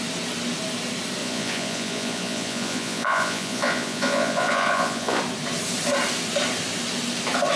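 Steady room tone, then from about three and a half seconds in, scattered clicks and short rustling scrapes as the toy poop pieces on a 'Don't Step In It' game mat are picked up and set back down in new places.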